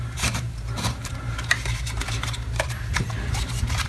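Aluminium foil crinkling in small, irregular crackles as a loose wad is pressed into a paper pyramid, over a steady low hum.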